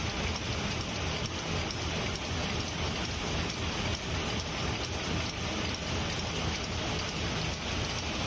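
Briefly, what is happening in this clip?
Screw-making machine running: a dense, steady clatter of small steel screw blanks tumbling in its rotating feed hopper and sliding down the feed rail, over a steady low machine hum.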